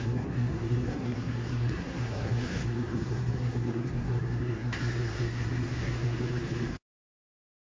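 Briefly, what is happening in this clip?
Small electric drive motors and vacuum fan of a homemade robot vacuum car running steadily as it drives itself around the floor.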